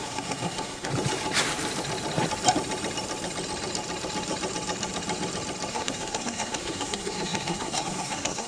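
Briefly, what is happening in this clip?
Antique spring-driven clockwork roasting spit running: its gear train turns with a fast, steady mechanical whirr and clatter. A few sharper clicks stand out over it.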